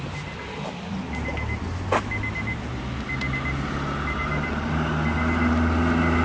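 A motor vehicle's engine running close by and growing louder, with a faint short beep repeating about once a second and a single sharp click a little over one and a half seconds in.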